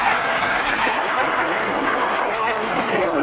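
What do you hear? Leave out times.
Cesaroni (CTI) O8000 high-power solid rocket motor burning at full thrust: a loud, steady rushing noise with no pitch to it as the rocket climbs.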